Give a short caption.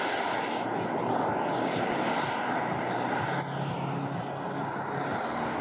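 Twin kerosene turbine engines of a large-scale Skymaster F/A-18 Hornet RC jet in flight: a steady rushing roar with a thin high whine.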